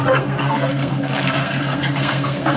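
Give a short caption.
Paper sandwich wrapper crinkling in the hands over a steady low electrical hum.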